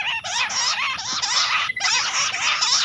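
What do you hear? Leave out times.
Jungle bush quail calling.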